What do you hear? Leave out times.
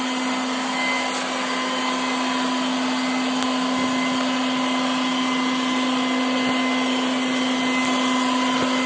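Milagrow Seagull robot vacuum cleaner running with a steady motor hum and whir, one low tone held under fainter higher whines.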